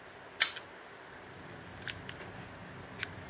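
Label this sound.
camera shutter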